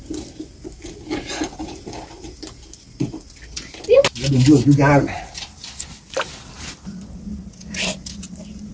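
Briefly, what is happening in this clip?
Knife cutting raw vegetables by hand: a run of short sharp clicks and scrapes as a tomato, an onion and a potato are peeled and sliced.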